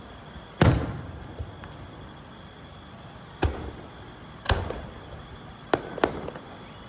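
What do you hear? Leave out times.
Aerial firework shells bursting overhead: a series of sharp booms, each dying away in a long echo.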